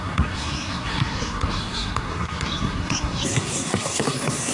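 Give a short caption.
A soccer ball being juggled on the feet and knees: a quick, irregular run of dull thumps as it is kicked up again and again.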